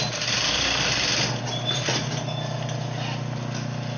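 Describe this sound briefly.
Industrial sewing machine humming steadily.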